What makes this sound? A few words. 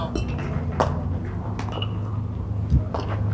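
voices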